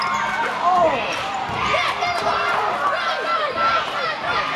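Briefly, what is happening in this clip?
A basketball bouncing on a hardwood gym floor as players dribble it, with the many voices of a crowd talking and calling out throughout.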